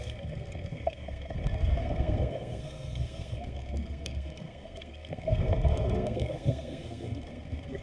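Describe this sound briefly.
Muffled underwater water noise picked up by a camera in a waterproof housing moving over the reef.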